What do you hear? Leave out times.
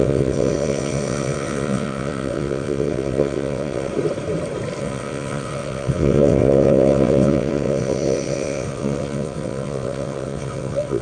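Muffled water sloshing and gurgling, recorded by an action camera sealed in its waterproof case in the water. It sounds dull.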